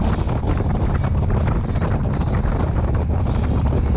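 Wind buffeting the microphone of a motorcycle-mounted camera at road speed, over the motorcycle's engine running steadily underneath.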